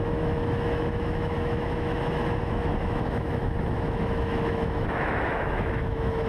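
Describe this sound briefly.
Inline-four sportbike engine running at a steady cruising speed, heard onboard under heavy wind rush on the microphone.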